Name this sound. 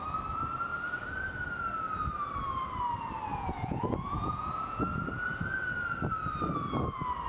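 siren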